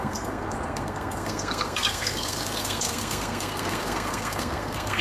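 An egg cracked into a hot non-stick frying pan on a gas stove: a steady frying hiss, with a few sharp clicks from the shell around the middle.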